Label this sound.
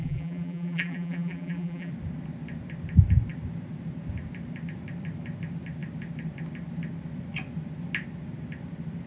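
phone tapping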